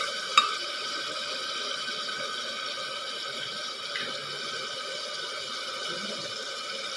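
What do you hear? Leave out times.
Chopped onion and tomato masala sizzling steadily in hot oil in a metal pot. A metal spoon stirs and scrapes against the pot.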